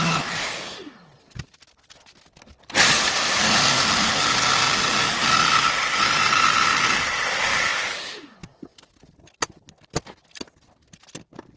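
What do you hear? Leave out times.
Jigsaw sawing a curve through thick hardwood, running steadily under load.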